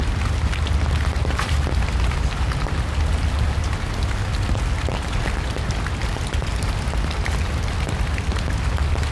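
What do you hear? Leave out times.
Steady light rain falling.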